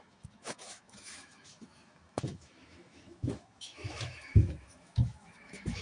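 Footsteps going down an indoor staircase: dull thuds about every half-second to two-thirds of a second, starting about two and a half seconds in, after a few clicks and rustles from handling.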